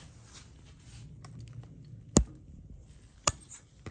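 Handling noise on a workbench: a soft rustle, then two sharp clicks about a second apart and a fainter third click near the end.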